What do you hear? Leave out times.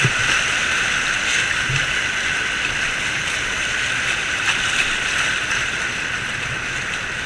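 Whitewater rushing and splashing around a kayak running a river rapid, with occasional paddle splashes.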